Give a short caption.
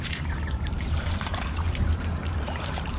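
Mallard ducks splashing and dabbling in the water: a run of small splashes and trickles over a steady low hum.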